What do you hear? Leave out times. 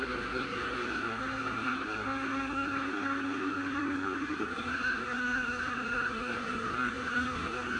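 Wolf GB08-Honda sports prototype's Honda engine heard onboard at racing speed. Its pitch climbs slowly in each gear and drops sharply at each gearshift.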